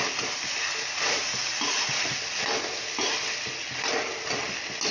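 Metal spatula stirring and scraping a thick chickpea, potato and radish mixture frying in a metal kadai, over a steady sizzle, with a few sharp clinks of the spatula against the pan. The masala is being fried (bhuna).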